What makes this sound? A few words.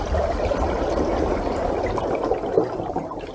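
water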